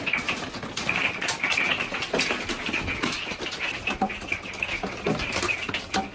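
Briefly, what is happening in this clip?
Hailstones pelting the roof of a travel trailer, heard from inside: a dense clatter of many sharp hits over a steady rushing noise.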